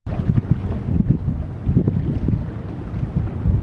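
Wind buffeting the microphone in low, gusty rumbles over seawater sloshing among the granite blocks of a breakwater. The sound starts abruptly about a quarter second in.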